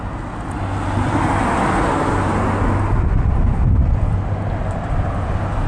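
Road traffic: a passing vehicle's tyre and engine noise swells about half a second in and fades again, with wind buffeting the microphone near the middle.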